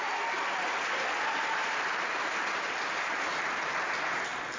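Audience clapping for an award recipient whose name has just been called: steady applause that starts to die away near the end.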